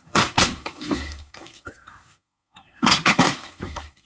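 Plastic water bottle tossed in a bottle flip and hitting down: two sharp thuds about half a second in, then a cluster of quick knocks about three seconds in.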